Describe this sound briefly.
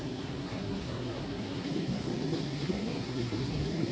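Busy restaurant kitchen: a steady loud roar from the steamers and extractor hood, with frequent sharp clinks of steel plates and utensils.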